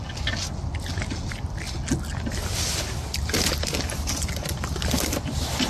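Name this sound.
tarp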